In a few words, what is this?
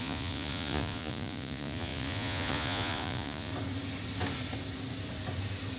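packaging machine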